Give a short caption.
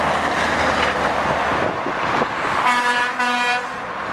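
Straight-piped Scania V8 truck driving past with an open exhaust.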